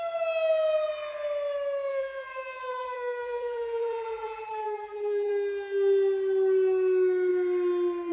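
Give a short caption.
Federal Signal STH-10 outdoor warning siren sounding the curfew alert.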